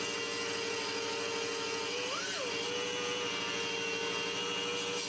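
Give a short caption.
Handheld die grinder running at high speed, its bit grinding and cleaning up the edges of a Briggs & Stratton engine cylinder: a steady high whine with hiss.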